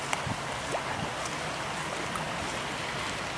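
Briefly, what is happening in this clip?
Steady harbour ambience: wind over the microphone and water lapping along the quay, with a few faint ticks.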